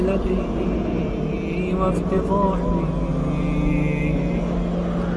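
A steady low hum with faint, indistinct voices under it.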